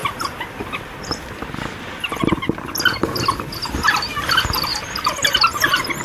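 African wild dogs giving their high-pitched twittering calls: many short, overlapping chirps and squeaks throughout, the excited calling of a pack that has a kudu at bay.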